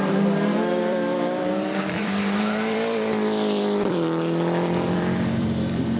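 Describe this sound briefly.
Race car engine running hard at high revs.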